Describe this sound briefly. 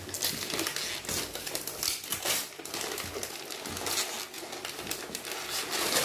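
Gift-wrapping paper crinkling and tearing as it is pulled off a cardboard box in quick, scratchy rustles.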